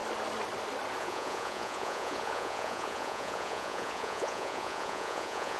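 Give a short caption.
Steady rush of a shallow river, with water sloshing as a plastic gold pan is dipped and swirled in it.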